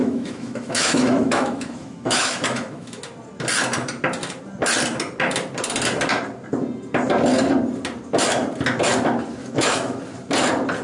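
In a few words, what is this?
socket ratchet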